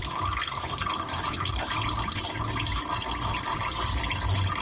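Engine oil faintly trickling and dripping from the open oil filter housing of a diesel truck engine.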